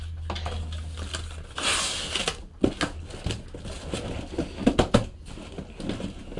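A cardboard shipping case being opened by hand: a brief scraping, tearing rush about one and a half seconds in as the flaps are pulled apart, then scattered knocks and rustles of cardboard.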